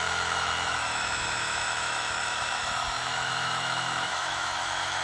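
Cordless reciprocating saw running steadily at full speed, its blade sawing through a tree root in the soil: a steady motor whine over the rasp of the cutting blade.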